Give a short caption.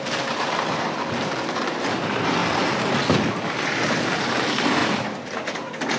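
A storm-wrecked barn door of wood and corrugated steel being torn out and crushed by a loader.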